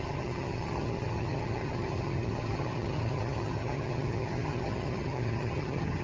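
An engine idling steadily, an even hum that does not change.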